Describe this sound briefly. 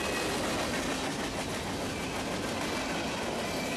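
Freight cars of a long mixed freight train rolling past, wheels clacking over the rail joints in a steady rumble.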